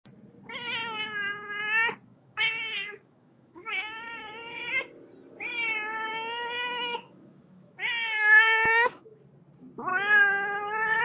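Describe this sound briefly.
A cat meowing over and over.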